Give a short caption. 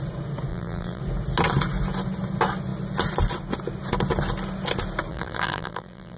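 Irregular clicks, rattles and scrapes of a string cat toy being dragged through a hole in a wooden shelf and snatched at from below, coming in busy flurries with short lulls between.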